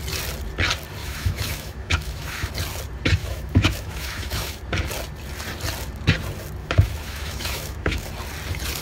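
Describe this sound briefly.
A hand kneading soft dough in a plastic bowl.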